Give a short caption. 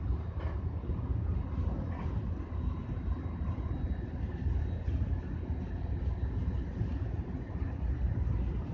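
Electric commuter train running at speed, heard from inside the front car: a steady rumble of wheels on the rails and running gear, with a faint steady whine above it.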